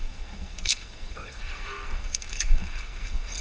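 A few sharp metallic clicks and clinks, the loudest about half a second in: climbing-harness hardware knocking against the steel safety cables of a rope course.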